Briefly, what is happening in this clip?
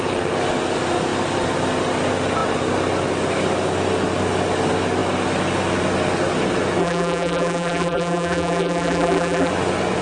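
Diesel shunting locomotive's engine running steadily as the train moves along the line, heard from an open cab-side window.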